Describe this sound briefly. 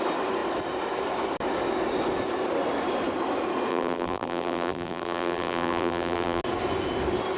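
Double-stack container freight cars rolling past on a curve, a steady rumble with wheels clacking over the rail joints and a faint high wheel squeal at times.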